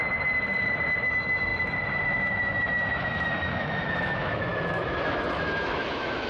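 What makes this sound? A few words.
jet airliner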